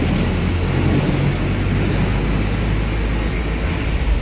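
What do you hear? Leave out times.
Truck engine idling: a steady low hum.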